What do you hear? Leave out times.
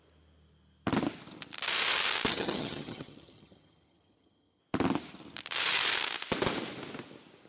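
Black Cat consumer fireworks going off.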